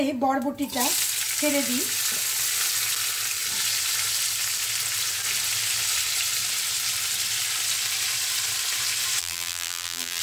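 Chopped long beans (yardlong beans) hitting hot oil in a frying pan, setting off a loud, steady sizzle that starts suddenly about half a second in.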